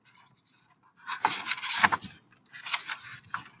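A page of a picture book being turned by hand: after about a second of quiet, a couple of seconds of paper rustling and scraping.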